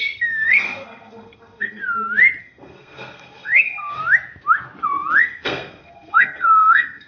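A run of about six whistled notes, each dipping in pitch then sliding back up, with a short sharp noise about five and a half seconds in.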